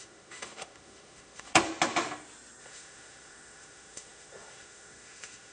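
Gas stove burner being lit: one sharp click about one and a half seconds in, then a faint steady hiss from the burner with a few light ticks.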